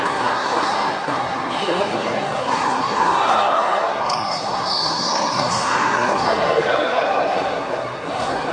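Handball being played on an indoor court: the rubber ball slapping the wall and floor, amid steady voices echoing in the large hall.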